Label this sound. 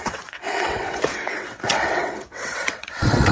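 breathing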